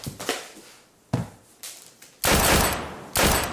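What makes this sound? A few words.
clatter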